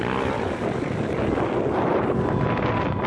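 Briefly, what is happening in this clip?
Several 125cc pit bike engines revving up and down as the riders race past, the pitch rising and falling repeatedly.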